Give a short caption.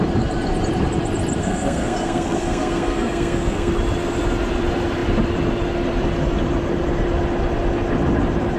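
Go-kart engine running hard through a race.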